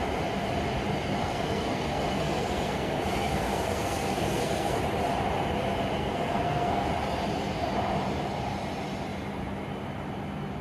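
A W7 series Shinkansen train accelerates out of the station past the platform. It gives a steady running noise of motors and wheels with a held tone over it. The noise dies away in the last few seconds as the last car clears the platform.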